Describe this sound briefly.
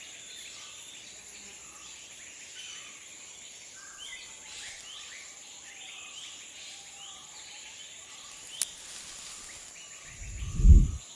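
Forest nature ambience: birds chirping over a steady high insect drone of cicadas and crickets.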